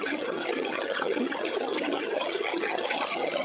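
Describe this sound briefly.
Flowing water: a steady, even rushing of moving water.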